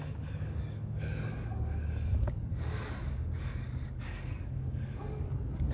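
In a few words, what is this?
breathing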